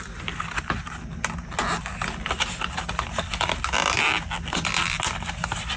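Thin metal cutting dies and their plastic storage sheet being handled: a series of light clicks and taps, with a short rustling scrape about three and a half seconds in.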